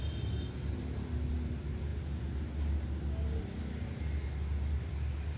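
Low, uneven rumble of wind buffeting the microphone, swelling and dipping irregularly. A faint high tone stops about half a second in.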